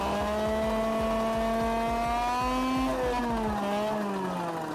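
Motorcycle engine pulling up through the revs, its pitch climbing steadily for about three seconds, then dropping away over the next second and a half.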